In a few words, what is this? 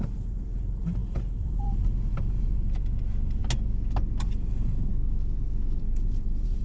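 car engine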